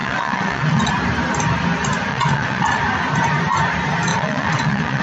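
Computer mouse button clicks, a few sharp, irregularly spaced clicks over a faint steady hiss.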